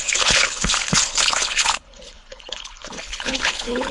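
Water splashing and trickling. It drops off abruptly about halfway through to a quieter trickle, and a voice comes in near the end.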